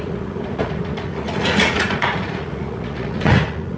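A kitchen cupboard door shut with a heavy thump about three and a half seconds in, after a few lighter clicks and knocks, over a steady low hum.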